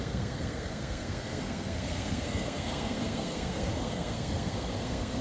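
Steady rumbling wind buffeting a phone's microphone, mixed with the wash of surf.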